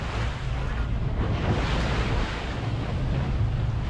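Wind buffeting the microphone on a moving boat, over the rush and slap of choppy sea water, with a steady low engine drone underneath.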